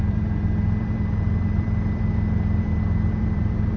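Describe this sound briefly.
Steady, loud helicopter engine and rotor drone heard from inside the cabin, with a faint constant whine above the low rumble.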